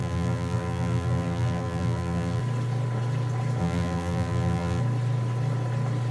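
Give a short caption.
KitchenAid top-load washing machine filling, water running steadily into the tub over the clothes. Under it, a steady low hum from the frequency converter that runs the American machine on Australian power.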